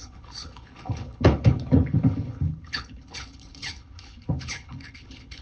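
Snake brush's wire cable being drawn through a trombone's inner slide tube to scrub out debris, making irregular squeaks and scrapes, with a couple of louder dull knocks about one and a half seconds in.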